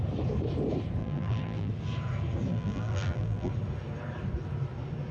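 Drone of a departing airplane's engines after it has taken off and passed overhead, slowly fading, over a steady low rumble.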